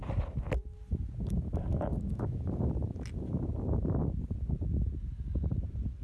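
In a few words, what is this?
wind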